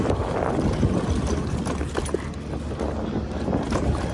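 Electric mountain bike rolling fast down a dirt trail: tyre noise with irregular knocks and rattles as it runs over bumps, and wind on the microphone.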